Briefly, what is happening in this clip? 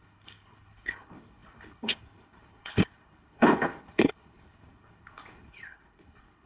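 Table eating sounds: wooden spoons and chopsticks scraping and clicking against bowls and a frying pan, with chewing.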